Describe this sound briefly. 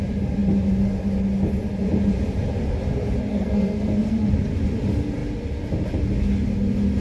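Passenger train carriage running, heard through an open window vent.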